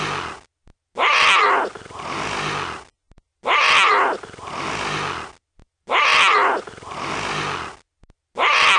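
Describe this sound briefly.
Jaguar calling.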